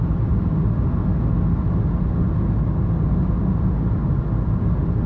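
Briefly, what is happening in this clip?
Steady in-cabin drone of a 2017 Audi A3 2.0T cruising at highway speed: low road, tyre and engine noise at an even pitch, with no revving.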